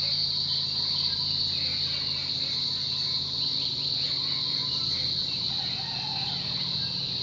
綠屋民宿, 埔里鎮桃米里 - In the morning
In the morning, Bird calls, Crowing sounds, Cicadas cry, Frog calls
Zoom H2n MS+XY
Nantou County, Taiwan, June 2015